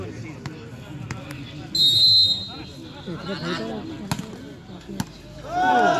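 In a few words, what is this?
whistle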